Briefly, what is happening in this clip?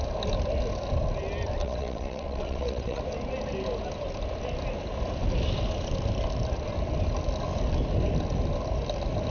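Steady low rumble of a bicycle rolling over stone paving, heard through a camera mounted on the bike, with a constant patter of small rattles. City street noise runs underneath.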